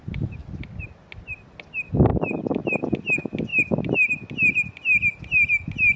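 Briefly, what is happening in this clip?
Red-crested korhaan calling.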